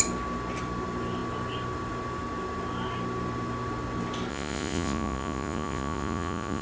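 Industrial sewing machine's motor humming steadily, with a sharp click just after the start and a short burst of stitching about four and a half seconds in.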